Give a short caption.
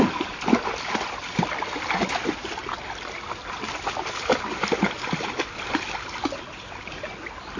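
Dogs, a German shepherd and a black long-haired dog, wading and splashing through a shallow creek, their legs and muzzles churning the water over the stream's steady trickle.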